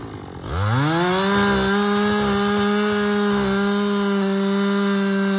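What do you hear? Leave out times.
Two-stroke Husqvarna chainsaw idling.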